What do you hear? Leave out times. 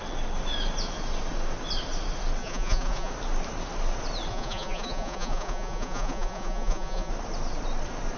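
Outdoor insect chorus, a steady high-pitched trill with a fine rapid pulse.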